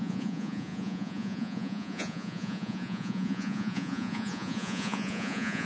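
Small motor scooter engine idling steadily with a low, even rumble, and a single sharp click a little under two seconds in.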